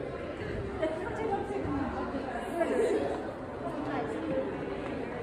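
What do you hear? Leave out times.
Indistinct chatter of many shoppers' voices overlapping in a busy department store, with the echo of a large hall.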